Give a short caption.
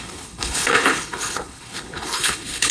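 A few short scrapes and rubs on a scratch-off lottery ticket.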